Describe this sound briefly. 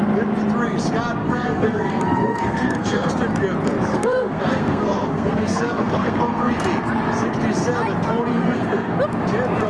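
A pack of bomber-class short-track stock cars running laps on an oval, a loud, continuous din of engines whose pitch rises and falls as cars come through the turns and pass by.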